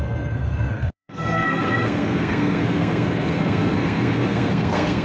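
Calgary CTrain light-rail car running on the track, a steady rumble with thin whining tones. The sound cuts out completely for a moment about a second in. After that a faint motor whine rises slowly in pitch.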